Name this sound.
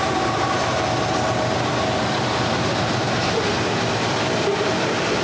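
freight train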